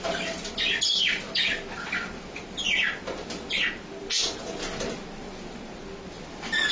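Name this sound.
cockatiel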